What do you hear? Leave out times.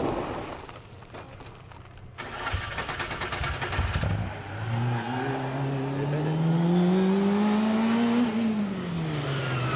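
Historic rally cars, among them Ford Escorts and a Volkswagen Golf, driven flat out one after another.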